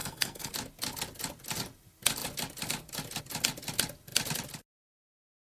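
Typewriter keys clacking in a quick, uneven run, with a brief pause about halfway through, then stopping abruptly about four and a half seconds in.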